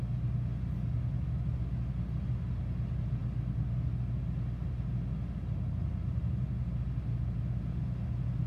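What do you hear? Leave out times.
A steady low mechanical hum with a rumble beneath it, unchanging throughout.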